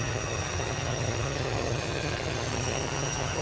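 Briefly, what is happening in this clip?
Steady motor whine and low hum from radio-controlled model construction machines at work, led by the model Cat excavator digging.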